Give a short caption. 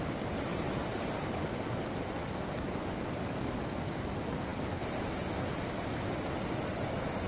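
Flooded mountain river in spate: fast, turbulent muddy water rushing with a steady, unbroken noise.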